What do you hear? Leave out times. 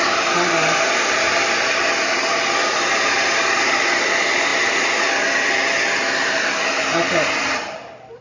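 Handheld hair dryer running steadily, blowing air onto wet acrylic paint on a board.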